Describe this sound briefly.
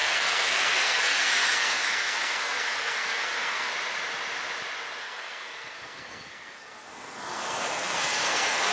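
DB Regio passenger trains passing at speed on the main line: a steady rushing of wheels on rails.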